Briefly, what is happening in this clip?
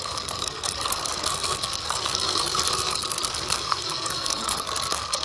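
Toy remote-control car's electric motor and gears whining as it drives over concrete, with scattered clicks. The whine swells and fades as the car speeds up and slows, and drops away briefly a few times.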